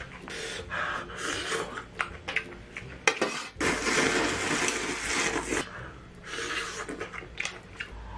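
Eating sounds: chopsticks and a spoon clicking against dishes, and a loud slurp of about two seconds, about four seconds in, as food is sucked up from a bowl held to the mouth.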